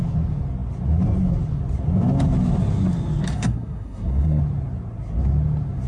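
Audi RS5's 2.9-litre twin-turbo V6 revved in a series of short blips while parked, with the drive select in dynamic mode, heard from inside the cabin. The exhaust note stays subdued.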